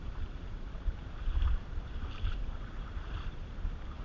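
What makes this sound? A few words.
wading footsteps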